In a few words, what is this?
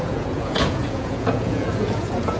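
kitchen utensils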